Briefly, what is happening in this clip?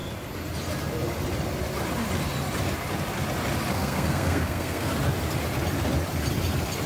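Children's motorcycle ride running around its circular rail track, its small wheels rolling on the steel rails with a steady rumbling clatter, heard from aboard the moving ride.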